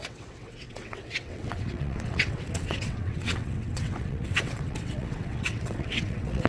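Footsteps of a person walking, about two steps a second. A steady low hum comes in about one and a half seconds in.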